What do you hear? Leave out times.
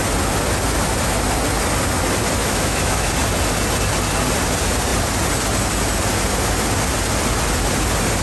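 Ornamental fountain jets shooting up and splashing back into their basin: a steady rushing, hissing water sound.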